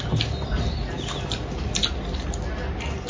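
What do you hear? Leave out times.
Fingers mixing rice and curry on metal plates while eating by hand: soft squelching and scattered small clicks of fingertips against the plates.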